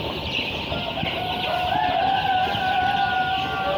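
A large flock of young chicks peeping continuously, a dense high chirping. A faint steady hum joins in about a second in.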